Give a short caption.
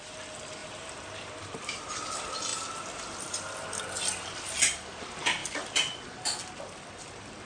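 Liquid pouring in a thin stream from a hose into a large aluminium pot of glutinous rice and coconut milk, with sloshing as a long paddle stirs the mix.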